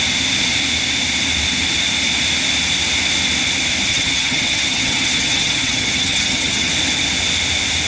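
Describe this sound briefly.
An electric-powered DHC-2 Beaver floatplane in level flight, heard from a camera under its wing: a steady propeller and airflow rush with a constant high whine over it.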